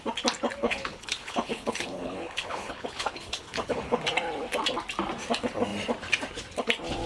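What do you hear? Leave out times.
Eating at the table: chopsticks clicking against porcelain rice bowls and chewing.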